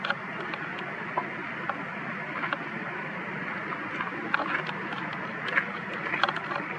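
Steady outdoor background noise, a low rumble and hiss, with scattered faint clicks and ticks throughout.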